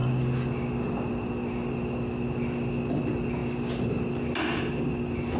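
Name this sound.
wire cutters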